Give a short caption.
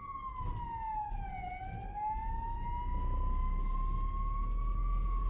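Ambulance siren wailing.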